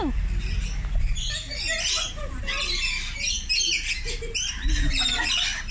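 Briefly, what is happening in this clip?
Rainbow lorikeets screeching and chattering.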